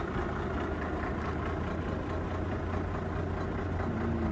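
Truck engine idling steadily with a low, even hum.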